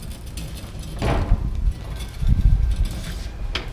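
Tent canvas rustling as the hinged shell lid of a 1988 Combi Camp tent trailer is swung over, then low thuds about two and a half seconds in as the lid and its frame come down, with a few more fabric rustles near the end.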